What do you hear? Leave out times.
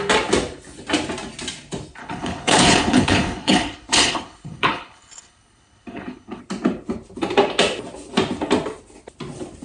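Plastic knocks, clicks and clatter as the white plastic cover panels of a consumer unit are handled and pushed into place.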